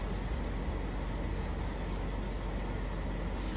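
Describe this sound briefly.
Steady low rumble of road and engine noise from a car driving, heard from inside the cabin.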